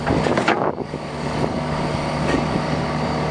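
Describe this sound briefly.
Kubota KX71-3 mini excavator travelling on rubber tracks over gravel: the diesel engine runs steadily under frequent crunching of stones and knocks from the undercarriage. The right track makes a popping, not-quite-smooth noise, which the seller takes for something out of adjustment or a bearing.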